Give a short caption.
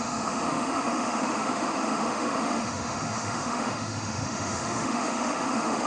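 Cartridge gas blowtorch burning steadily with an even hissing rush of flame into a metal exhaust tip.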